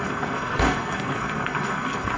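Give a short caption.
A pot of soup simmering steadily on a gas stove, with scattered clinks and knocks of dishes and utensils being handled.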